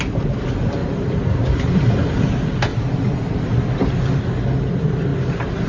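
Boat engine running steadily under wind and sea noise, a low rumble with a few sharp clicks.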